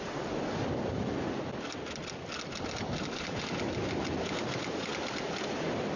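Surf washing on a beach with wind on the microphone, fading in over the first second. From about two seconds in, a run of sharp crackles lasts for a few seconds.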